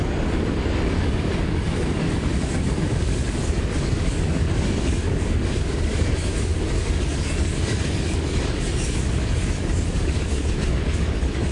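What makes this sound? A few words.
freight train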